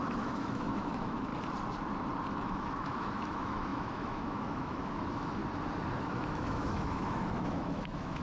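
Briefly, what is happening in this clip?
Steady road noise from an e-bike riding a rain-wet street: tyres hissing on wet pavement under the hum of traffic, with passing cars swelling the noise several times.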